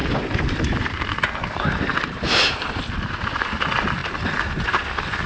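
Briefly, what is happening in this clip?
Wind buffeting the camera microphone over the noise of mountain bike tyres rolling down a dirt trail.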